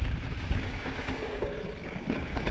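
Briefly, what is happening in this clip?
Mountain bike riding fast along a rough dirt forest singletrack: wind rushing over the microphone, tyres rumbling on the dirt, and the bike rattling and knocking over roots and stones.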